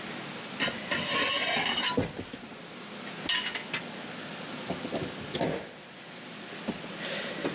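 Metal hand tools clinking and knocking at the fuel pump's lock ring on top of the tank, with a scraping rattle lasting about a second near the start and a few sharp knocks after.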